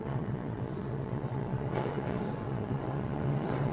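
New York City subway 2 train pulling into the station, a steady low running noise of the train on the rails, with brief louder rushes of noise about one and a half seconds in and again near the end.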